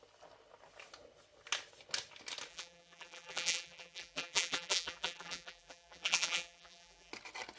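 Paper flour bag crinkling and rustling in gloved hands as wheat flour is shaken out of it into a mixing bowl: irregular crisp rustles and light taps, loudest about six seconds in.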